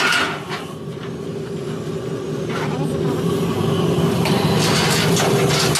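A steady machine hum, with clusters of sharp metallic clinks and knocks about half a second to half a second in and again about four and a half to six seconds in.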